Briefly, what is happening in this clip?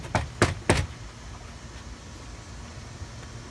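Knuckles rapping on a front door.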